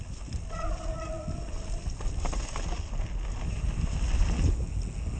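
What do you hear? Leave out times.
Mountain bike ridden fast down a loose dirt trail: tyres rolling and skidding, with the chain and frame rattling over bumps.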